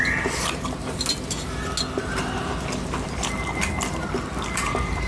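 Close-up eating sounds of people eating rice with their fingers: chewing and lip smacks, with many short sharp clicks of fingers and food against metal plates. A brief rising squeak comes right at the start.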